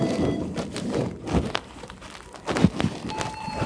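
Rustling and knocking of a handheld camera being carried and jostled, cloth rubbing on the microphone, with a couple of short steady beeps, one about as the sound begins and one near the end.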